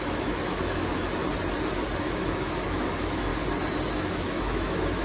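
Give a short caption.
Rubber-tyred gantry crane's diesel generator set running, a steady, unchanging drone.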